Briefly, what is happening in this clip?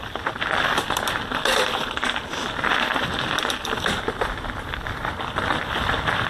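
Mountain bike tyres crunching over a gravel forest track, with irregular clicks and rattles.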